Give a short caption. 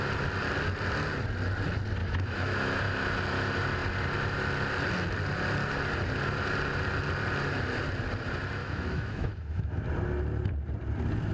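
Offshore racing powerboat under way at speed.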